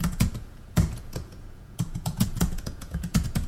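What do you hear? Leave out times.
Computer keyboard being typed on in quick, irregular runs of keystrokes, broken by short pauses.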